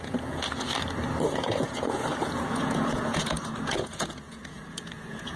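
Small cardboard boxes of nail polish being handled and set down: a scattered series of light taps and knocks, the sharpest about four seconds in.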